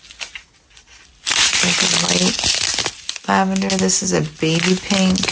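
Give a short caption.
Clear plastic zip-lock bags of diamond-painting rhinestones crinkling and rustling as they are handled and turned over.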